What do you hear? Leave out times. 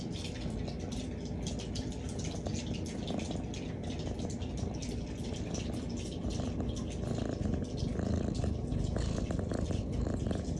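Siamese cat purring steadily while being stroked, a contented purr.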